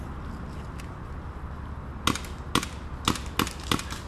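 Airsoft pistol firing, about six sharp, single shots in quick, uneven succession starting a little past halfway in.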